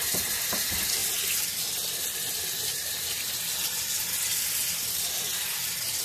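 Kitchen tap running in a steady stream into a bowl of leafy greens, filling it with water to soak them.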